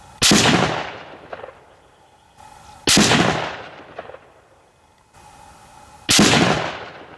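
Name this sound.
rifle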